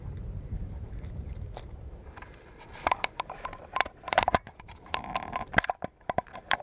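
Low rumble of wind and handling on a body-worn camera's microphone. From about two and a half seconds in come many sharp, irregular clicks and knocks as a spinning rod and reel are worked to bring in a small hooked fish.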